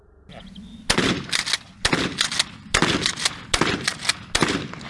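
Remington 870 Express Super Magnum 12-gauge pump-action shotgun fired five times in quick succession, about a shot a second, starting about a second in. Quieter clacks between the shots come from the pump being worked.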